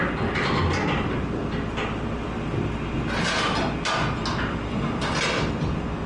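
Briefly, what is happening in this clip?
Handheld angle grinder grinding steel.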